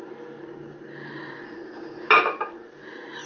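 A serum bottle being handled and set down on a hard countertop, ending in a sharp knock near the end, over a low steady hum.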